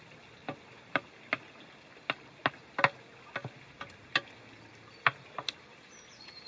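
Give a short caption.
Wooden spoon knocking and scraping against a speckled enamel pan while stirring cooked greens.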